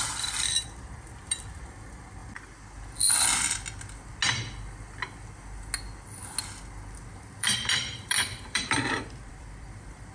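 Whole spices, coriander seeds, black peppercorns and cumin, poured by hand into a dry nonstick frying pan for dry-roasting, rattling briefly as they land, twice in the first few seconds. Scattered sharp clicks and taps follow, with a quick cluster of clinks near the end.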